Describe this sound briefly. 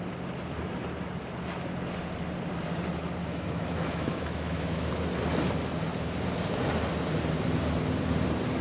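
Quad Mercury 450 Racing outboards, supercharged V8s, on an MTI V-42 running through rough water: a steady low engine drone under the wash of waves and wind on the microphone.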